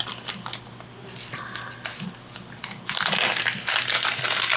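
Small plastic parts bag crinkling and rustling as it is handled and opened, starting about three seconds in after a quiet stretch.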